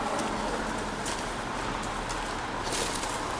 The sound in the rear vaulted porch of the cathedral of santiago in bilbao.
Biscay, Spain